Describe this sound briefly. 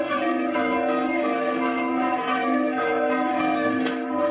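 A ring of three English church bells rung full circle, tenor about 6 cwt, struck one after another in a continuous round-like pattern. The bells are slightly out of tune with one another.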